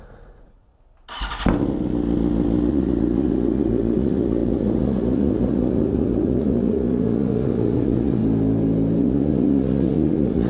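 A BMW M-liveried superbike's inline-four engine cranked by its starter and catching about a second in, then idling steadily and loudly.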